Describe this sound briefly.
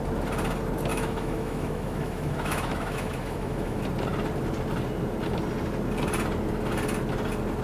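Interior of a city bus under way: a steady drone of engine and road noise with a held hum, and a few light rattles from the cabin.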